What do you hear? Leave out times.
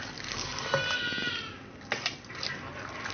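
Metal spoon stirring thick semolina-and-curd batter with chopped vegetables in a stainless steel bowl: wet squelching and scraping.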